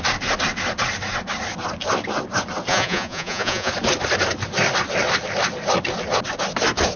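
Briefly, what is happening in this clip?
A deglazer-wetted cotton ball, held in forceps, scrubbed rapidly back and forth over the leather upper of an Air Jordan 1 to strip its old finish.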